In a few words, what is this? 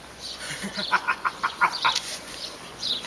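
body impact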